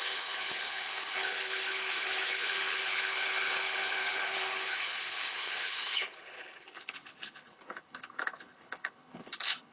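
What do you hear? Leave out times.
Milling machine spindle running an end mill that cuts along the side face of a small vise's fixed jaw, truing it square to the top: a steady whine with cutting hiss that shifts slightly in pitch now and then.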